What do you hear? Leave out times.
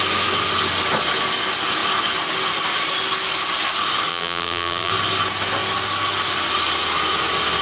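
Sawmill band saw running steadily while its blade cuts through logs as they are fed past it.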